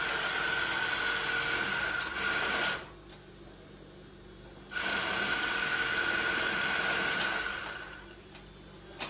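Industrial flatlock sewing machine stitching in runs: a steady high whine that stops about two and a half seconds in, runs again for about three seconds from about four and a half seconds in, and starts a third run shortly before the end.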